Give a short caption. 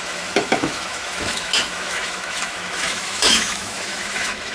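A spoon scraping and clinking irregularly against a stainless-steel bowl and pot as spinach is scraped in and stirred, over a faint sizzle from the pot.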